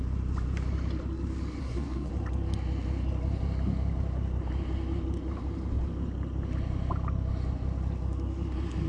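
A boat engine idling with a steady low hum, under wind and water noise.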